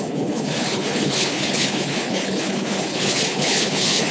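Whiteboard eraser rubbing across a whiteboard in repeated back-and-forth strokes, a faint dry hiss.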